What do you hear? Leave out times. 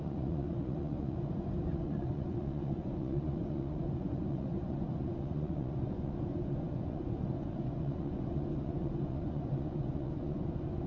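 Steady low rumble inside the cabin of a Boeing 737-700, even and unchanging throughout.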